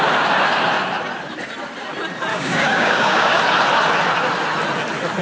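Studio audience laughing. The laughter eases a little, then swells again about halfway through.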